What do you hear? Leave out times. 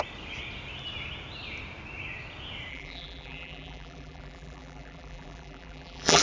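A bird chirps faintly.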